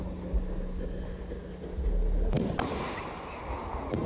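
Consumer fireworks going off: four sharp bangs in two close pairs, the first pair about two and a half seconds in and the second near the end.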